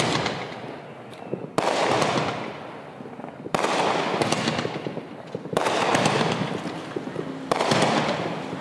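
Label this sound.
firework shell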